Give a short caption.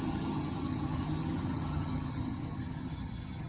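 Heavy diesel engine of a loaded dump truck running steadily as the truck reverses slowly over gravel.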